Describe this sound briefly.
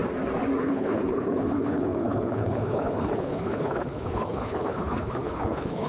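Lockheed Martin F-35 Lightning II's Pratt & Whitney F135 afterburning turbofan, heard from the ground as the jet flies overhead. It makes a steady, deep jet rumble that slowly swells and eases in loudness.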